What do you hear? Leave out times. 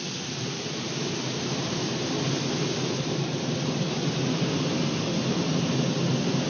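Automatic car wash spraying water over the car, heard from inside the cabin: a steady rushing hiss that grows gradually louder.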